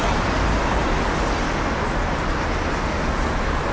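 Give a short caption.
A steady low rumbling noise, like heavy traffic.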